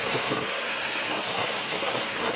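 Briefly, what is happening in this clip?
Boeing 777-9's GE9X turbofan engines running at taxi power as the airliner rolls past close by: a steady jet rumble with a faint whine on top.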